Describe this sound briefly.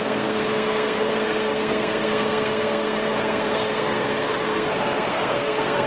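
Steady mechanical drone of a hydraulic forging press and forge-shop machinery running: an even noisy hum with a few faint steady tones and no distinct hammer blows.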